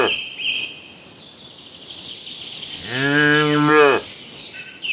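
Cattle mooing twice, each moo about a second long, rising slightly in pitch and loudest just before it ends.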